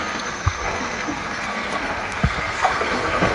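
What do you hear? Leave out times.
River water rushing steadily over a rocky riffle.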